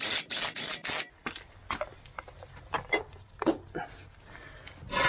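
Cordless impact wrench spinning lug nuts onto a wheel in five or six short bursts, followed by a few light metallic clicks as the nuts are handled. Near the end a louder, steady noise with a whine sets in.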